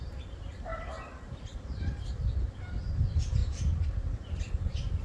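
Several garden birds chirping and calling in short scattered notes, with one fuller call about half a second in, over a low uneven rumble.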